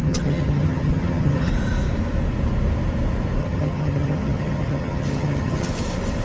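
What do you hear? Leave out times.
A moving car's cabin: steady, low road and engine noise with no other sound standing out.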